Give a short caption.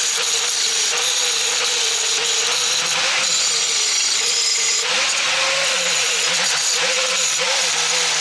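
Electric angle grinder running against steel for the whole stretch, a dense hiss under a motor whine that wavers in pitch as the load on the disc changes.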